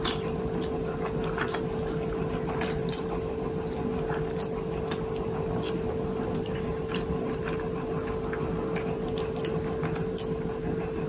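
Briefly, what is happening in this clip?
Close-up eating sounds of fried instant noodles (Indomie Mi Goreng) with egg: chewing and small mouth clicks.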